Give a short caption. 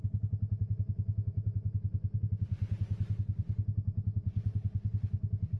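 The Ranger's engine idling with a steady, rapid low pulsing.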